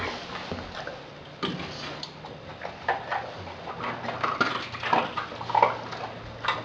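A pit bull, German shepherd and chow chow mix dog eating raw food from a glass dish, making irregular wet smacks and clicks of its mouth.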